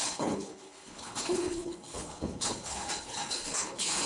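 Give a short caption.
Cutlery clinking and knocking against dishes in a string of light, irregular clinks.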